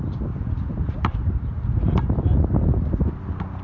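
A basketball bouncing a few separate times on a hard outdoor court, each bounce a short sharp knock, over a steady low rumble of wind on the microphone.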